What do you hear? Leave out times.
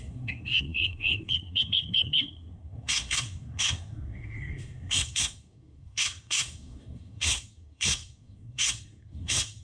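Ashy drongo singing: a few short rising whistled notes.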